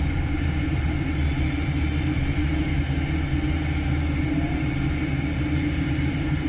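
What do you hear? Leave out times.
Takeuchi TB175 excavator's diesel engine and hydraulics running steadily while the machine digs, heard from inside the cab.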